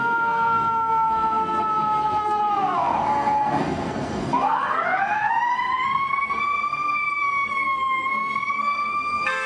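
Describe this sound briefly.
Seagrave fire engine responding with its Federal Signal mechanical siren.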